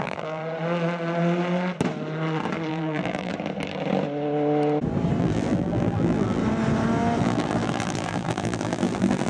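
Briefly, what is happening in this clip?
Ford Escort WRC and RS Cosworth rally cars' turbocharged four-cylinder engines driven hard. The pitch climbs through each gear and drops back at the shifts.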